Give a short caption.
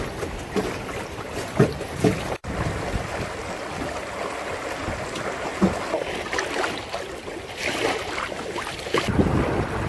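Water rushing and splashing along the hull of a small O'Day Daysailer sailboat under way.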